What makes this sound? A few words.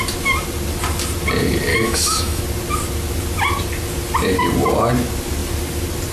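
whiteboard marker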